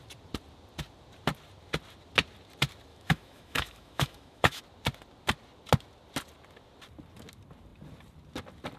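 Butt of a wooden pole driven repeatedly into the ground, tamping the loose backfill around a post set in a dug hole: a steady run of sharp knocks about two a second, pausing and coming back softer near the end.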